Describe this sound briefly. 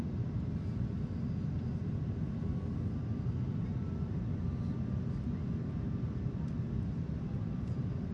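Steady low cabin noise inside an Airbus A330 airliner on its descent, the hum of its Rolls-Royce Trent 700 engines and the rush of air past the fuselage heard from a passenger seat.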